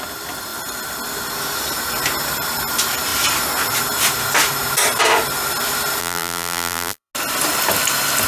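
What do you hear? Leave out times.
Gas stove burner relit with a long lighter.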